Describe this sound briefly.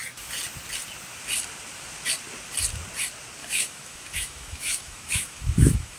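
Kitchen knife peeling the skin off a raw cassava root.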